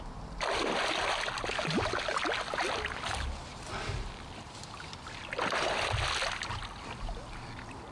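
Water splashing and slapping around a landing net in a river, in two loud spells: one starting about half a second in and lasting a couple of seconds, another shorter one about five and a half seconds in.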